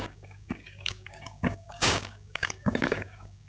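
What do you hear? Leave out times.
Close-miked biting and chewing of a brittle white chalk-like stick.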